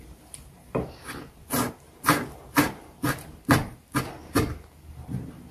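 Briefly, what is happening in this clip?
Chef's knife slicing and chopping tomatoes on a wooden cutting board.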